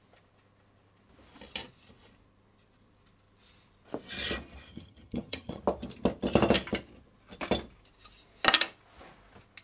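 Oak boards being handled on a wooden workbench: wood knocking and scraping against the bench top as they are moved into place, a few scattered knocks at first, then a busy stretch of clattering and sliding in the second half.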